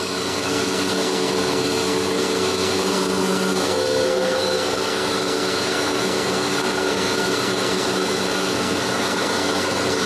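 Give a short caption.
Hoover WindTunnel 12-amp upright vacuum running steadily with its brushroll on shag carpet, sucking up clumps of fluff.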